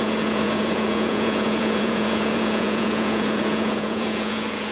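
Steady drone of a running engine with a constant hum, fading out near the end.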